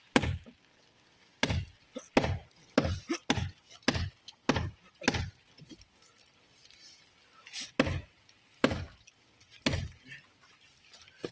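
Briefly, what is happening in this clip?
Axe chopping into a wooden post.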